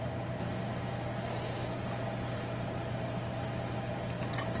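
Steady mechanical hum of a running machine in the workshop, with a short hiss about one and a half seconds in and a few light clicks near the end.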